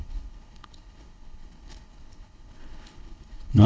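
A few faint, separate clicks of a computer mouse as a node is picked and placed in software.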